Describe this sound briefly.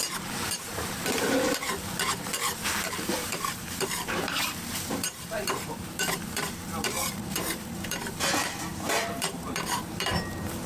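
Metal spatulas clacking and scraping on a steel flat-top griddle as beaten egg is scrambled and folded, over the steady sizzle of the egg frying.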